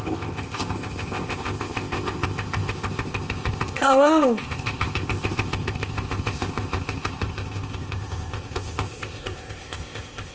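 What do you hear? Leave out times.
Single-cylinder diesel engine of a two-wheel walking tractor, running steadily at low speed with a quick even pulse.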